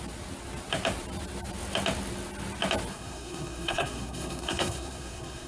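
Computer mouse clicking five times, about once a second, each click a quick double tick of press and release, faint. These are clicks on the keys of an on-screen calculator.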